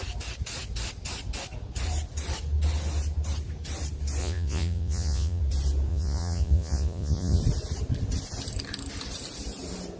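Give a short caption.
Aerosol spray can of primer hissing in many short, repeated bursts as it is sprayed onto a steel mount.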